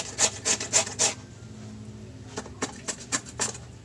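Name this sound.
grater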